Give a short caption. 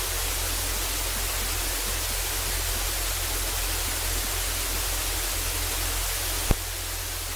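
Steady loud electrical hum with constant hiss from a live-cam audio feed.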